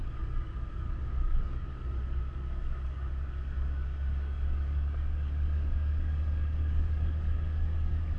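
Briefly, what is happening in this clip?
Suzuki GZ150 motorcycle's single-cylinder four-stroke engine running while riding along.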